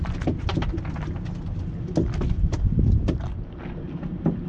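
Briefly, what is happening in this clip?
Irregular knocks and taps around a small fishing boat over a steady low hum.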